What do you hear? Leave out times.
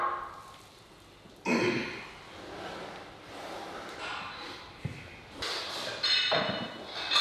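Heavy barbell deadlift reps: strained breaths and grunts of effort, with knocks and clanks as a barbell loaded to 320 kg with bumper plates is pulled and set back down on the floor.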